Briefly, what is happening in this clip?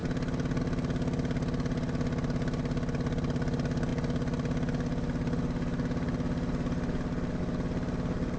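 Motorcycle engine running at a steady, even pace while the bike is ridden.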